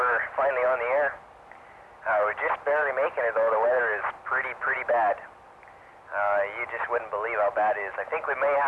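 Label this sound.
radio repeater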